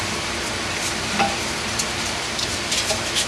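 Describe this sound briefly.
Scattered light metal clicks and clinks of a gear puller being handled and its screw turned by hand on a squirrel cage blower wheel's hub.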